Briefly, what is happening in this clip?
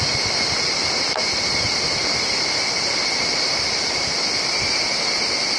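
Steady chorus of summer insects, a high buzzing that holds unchanged throughout.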